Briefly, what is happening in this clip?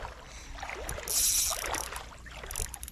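Small spinning reel being cranked through a lure retrieve, its gears whirring in stretches with short pauses, over a steady rumble of wind on the microphone.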